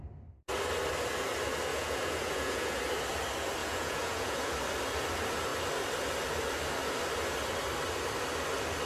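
BaByliss hand-held hair dryer switched on about a second in and then running steadily, a constant rush of blown hot air aimed at a double-sided adhesive pad to soften its glue.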